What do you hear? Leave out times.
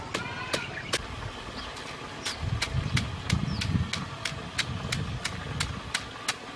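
Stone pestle pounding red chilies and garlic in a stone mortar.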